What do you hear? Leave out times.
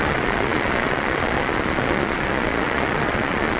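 FPV model aircraft in flight, heard through its onboard camera: a steady rush of wind and propeller noise.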